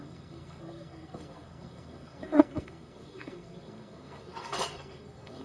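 A flying insect buzzing close by, its low drone wavering in pitch as it moves. A short loud sharp sound about two and a half seconds in, and a brief hiss near five seconds.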